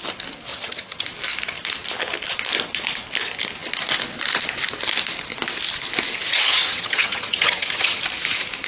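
Foil packet of diamond painting drills crinkling and crackling as it is handled and pulled open by hand, with the most crinkling a little past the middle.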